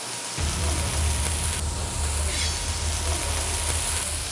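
Water poured onto a hot, oily grill, hissing and spattering hard as it hits the hot oil. A low rumble runs underneath from about half a second in.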